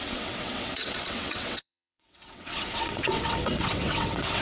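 Ginger, coconut and chilli powder sizzling in hot oil in an enamelled cast-iron pot while a spoon stirs them, clicking and scraping against the pot. The sound cuts out completely for about half a second a little before the middle, and the sizzling is louder after that.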